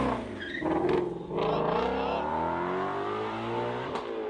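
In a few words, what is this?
car engine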